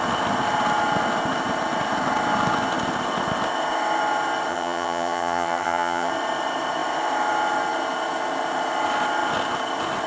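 Welding positioner's electric motor and gear drive running fast, turning the pipe: a steady whine made of several tones. A little extra low rumble fades out about three and a half seconds in.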